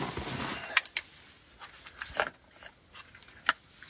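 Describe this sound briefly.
Water sloshing and splashing as a partly frozen water bottle is emptied into a pot, in several uneven pours, with sharp clicks and knocks from chunks of ice.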